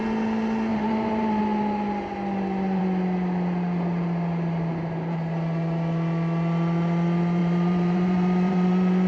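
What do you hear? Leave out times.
BMW S1000XR's inline-four engine pulling smoothly in sixth gear.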